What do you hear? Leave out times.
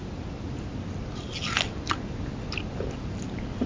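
Purple-faced langur biting and chewing watermelon.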